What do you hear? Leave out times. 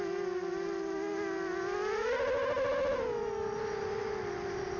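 Brushless motors and propellers of a 250-size quadcopter whining, heard from its onboard camera.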